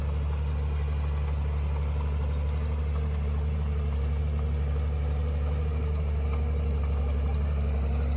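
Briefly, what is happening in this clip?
Heavy earthmoving machine's diesel engine running steadily with a deep hum, its pitch wavering up and down now and then as the load changes.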